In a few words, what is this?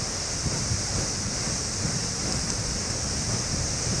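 waterfall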